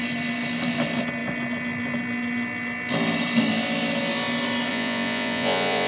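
Wood lathe running with a steady hum while a drill bit in the tailstock chuck bores into the end of the spinning wooden blank, hollowing out a salt or pepper shaker.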